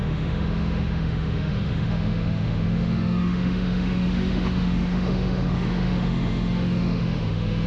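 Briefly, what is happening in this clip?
Side-by-side UTV engine running steadily while cruising along a dirt trail, its pitch rising and falling a little with the throttle, over a constant haze of road and wind noise.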